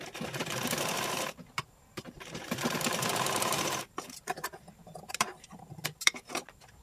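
Sewing machine stitching in two short runs of about a second and a half each, a fast even clatter of the needle. After that come scattered sharp clicks and snips as the scissors trim the fabric.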